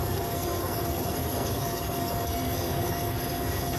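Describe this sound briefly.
Mi-8MTV-1 helicopter's turbine engines and rotor running steadily in flight.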